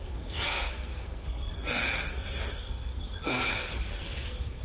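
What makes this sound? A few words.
breathing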